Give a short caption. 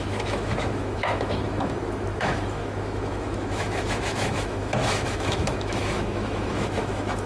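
Cleaning the inside of a refrigerator door: wet cloth rubbing, with scattered light knocks and clicks against the plastic door shelves.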